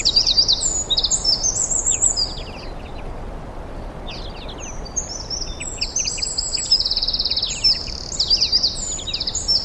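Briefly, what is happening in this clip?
Small songbirds singing fast, high twittering trills.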